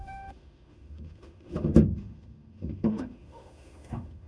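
A Ford car's warning chime sounds twice right as the running engine stops. Then come three separate knocks and clunks about a second apart, from the car's door and hood being worked to get under the hood.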